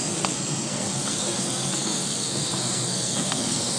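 Dental suction tip in the mouth, drawing air with a steady hiss that grows fuller about a second in.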